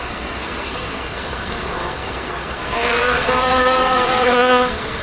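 A flying insect buzzing, a steady pitched hum that sets in a little past halfway, swells briefly near the end and then stops.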